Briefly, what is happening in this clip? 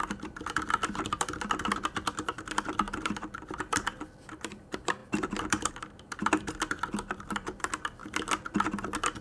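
Typing on a Ducky x Varmilo Miya Pro Sakura mechanical keyboard with Cherry MX Silver linear switches, stock Sakura keycaps and silencing o-rings: keys clacking in a fast, steady stream.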